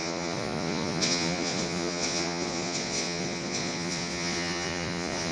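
Steady background noise of a large factory hall where mixer truck drums are welded, with scattered short sharp clicks.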